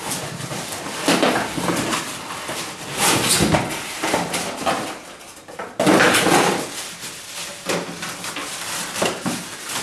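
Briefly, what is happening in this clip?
Cardboard packaging and plastic wrapping rustling, crinkling and scraping as packed food-processor parts are pulled out of their box, with many short sharp crackles.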